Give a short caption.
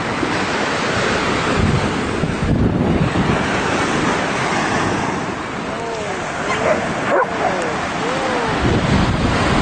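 Ocean surf washing steadily, with wind on the microphone.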